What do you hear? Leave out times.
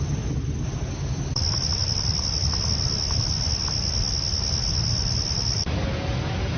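Steady high-pitched trilling of crickets in a late-summer insect chorus.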